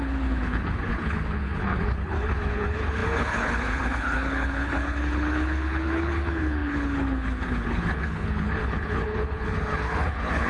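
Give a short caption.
Onboard sound of a Legends race car's Yamaha four-cylinder motorcycle engine at racing speed.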